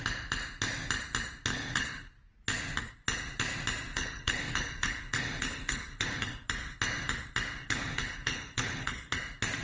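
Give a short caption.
Small hammer tapping the bevel of a laminated Japanese plane iron held on a steel anvil.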